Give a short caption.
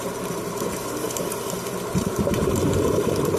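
Underwater ambience.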